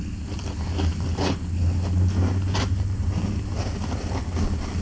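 Steady low hum of background room noise, with a few brief soft clicks about one and two and a half seconds in.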